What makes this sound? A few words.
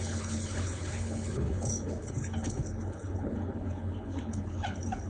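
cat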